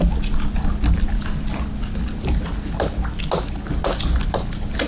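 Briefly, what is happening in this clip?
A hand blade cutting into the bark of a tree trunk.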